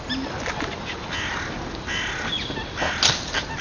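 Wild birds calling: thin, short high chirps and two harsh, rasping calls around the middle, with a sharp loud sound a little after three seconds.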